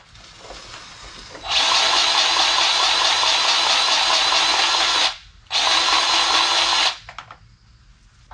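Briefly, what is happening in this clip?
DeWalt cordless grease gun's motor running in separate bursts as it pumps grease into a driveshaft U-joint's grease fitting.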